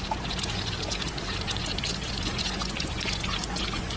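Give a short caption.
Thick soup simmering in a pot on low heat, with many small, irregular bubbling pops over a steady low hum.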